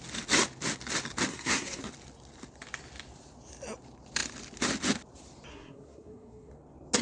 Sound effects > Objects / House appliances
Someone shovelling snow.